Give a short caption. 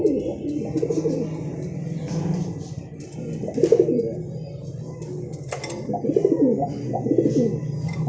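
A breeding pair of domestic pigeons at the nest bowl, cooing over and over in repeated pulsing phrases.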